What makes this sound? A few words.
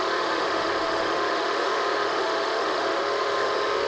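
electric water pump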